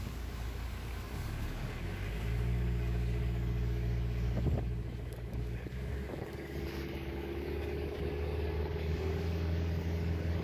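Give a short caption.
Tour boat's engine running under way.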